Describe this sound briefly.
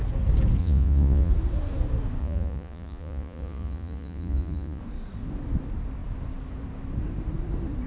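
Songbirds singing in repeated short trills over a loud, steady low rumble.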